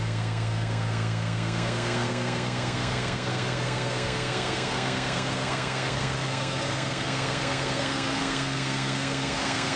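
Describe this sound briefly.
Single-engine propeller trainer's engine and propeller running at takeoff power, heard inside the cockpit as a loud, steady drone.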